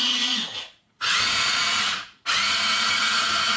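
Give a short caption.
Battery-powered Amewi ACV730 V3 (Huina 1593) 1:14 RC crawler excavator's motors and gearboxes whining as its functions are run one after another, with its sound module switched off.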